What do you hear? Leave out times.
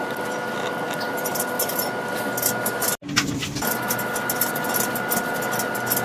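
Handling noise of bar tape being wound and stretched onto drop handlebars: irregular rustling and crackling, over a steady background hum that shifts at a few abrupt cuts.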